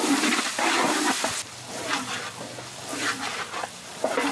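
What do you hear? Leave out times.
Mutton and masala frying in ghee in a large pan, stirred and scraped with a wooden paddle: repeated scraping strokes over a sizzle.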